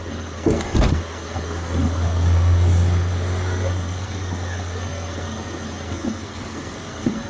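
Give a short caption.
Supercharged V6 engine of a 2016 Audi S4 with a stage 1 tune and aftermarket intake, heard from under the engine, running steadily with a deep hum and faint tones drifting slowly in pitch.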